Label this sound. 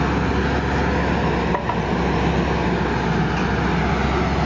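tow tractor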